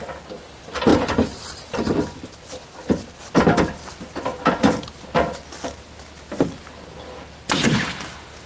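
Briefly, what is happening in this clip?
Pneumatic nail gun firing nails through exterior wood siding sheeting into the 2x4 framing.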